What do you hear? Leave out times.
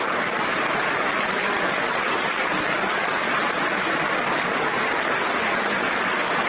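Large audience applauding steadily, a dense, unbroken clapping with no pauses.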